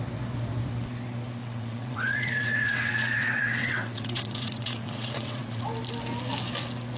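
A high whistle is held steady for about two seconds. Then come light clicks and crinkling as dry odong noodles are shaken from a plastic wrapper into a pot of sardine stew. A steady low hum runs underneath.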